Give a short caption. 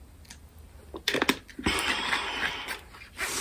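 A person drinking water from a plastic bottle.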